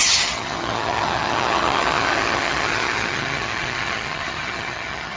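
Double-decker city bus: a short sharp burst of air hiss, then its passing noise swelling and slowly fading.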